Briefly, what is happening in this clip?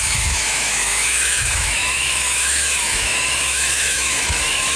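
An 8-inch orbital sander running continuously, sanding down short-strand fibreglass body filler with 40-grit paper. Its motor whine wavers up and down in pitch under the coarse grinding noise. Where the filler is thin, the sander breaks through to bare sheet metal.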